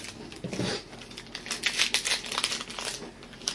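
Plastic foil wrapper of a Pokémon trading card booster pack crinkling and tearing as it is opened by hand, with a louder rustle about half a second in.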